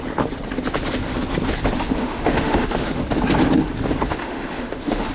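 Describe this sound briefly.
Mountain bike riding down a rough dirt trail: continuous rolling and rattling of tyres, chain and frame over the ground, with many small knocks.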